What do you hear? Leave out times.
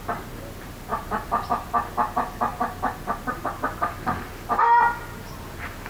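Free-range chicken cackling.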